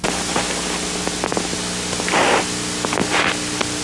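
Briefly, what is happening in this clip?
Steady electrical hum and hiss that cut in suddenly, with scattered sharp clicks and short rustles of a small clip-on microphone being handled close up as it is fitted to a shirt.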